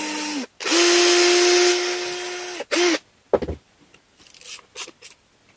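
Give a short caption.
Cordless drill motor running in six short bursts, each rising in pitch as it spins up and dipping as it takes load.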